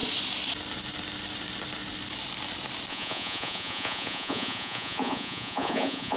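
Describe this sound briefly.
Shrimp frying in hot oil in a nonstick pan.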